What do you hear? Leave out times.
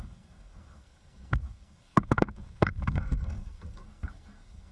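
Handling noise on a kayak: irregular clusters of sharp clicks and knocks with low thumps, as a landed largemouth bass and a fishing rod and reel are moved about against the hull.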